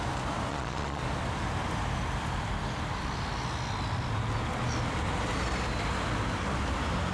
Heemraadssingel, Rotterdam, Netherlands - Birds at Heemraadssingel
A very active group of different types of birds. It is also possible to listen to passersby walking on the wet gravel.